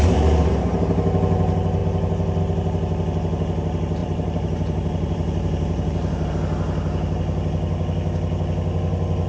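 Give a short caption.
Ram 1500's 5.7-litre Hemi V8 with eTorque on its stock exhaust, heard at the tailpipes.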